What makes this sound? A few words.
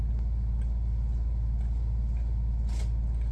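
hum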